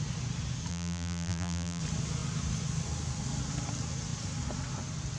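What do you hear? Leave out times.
Steady outdoor background noise: a low rumble with a hiss over it and a few faint clicks.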